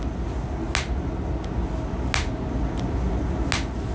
Sound effects > Human sounds and actions
close AirPods case sound
closing the airpods case sound
case, close, airpods